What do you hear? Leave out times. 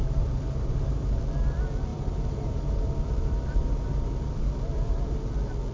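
Steady low rumble of a car's engine and tyres on a wet road, heard from inside the cabin while driving slowly.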